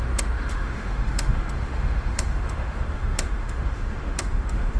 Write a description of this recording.
nachmittags an ampelanlage - stereophones klicken im strassenverkehr, soundmap nrw - social ambiences - sound in public spaces - in & outdoor nearfield recordings